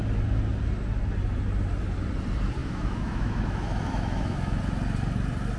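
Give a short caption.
Street traffic.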